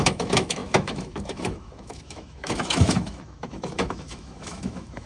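Irregular metal knocks and clanks from a breaker bar prodding and tapping around inside a pickup's engine bay, several a second and loudest at the start. A short sound falling in pitch comes about two and a half seconds in.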